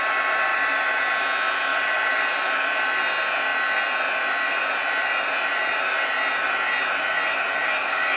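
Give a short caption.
Craft embossing heat tool running steadily, its fan blowing hot air onto solvent ink on an aluminum sheet to heat-set it: an even rush of air with a steady whine.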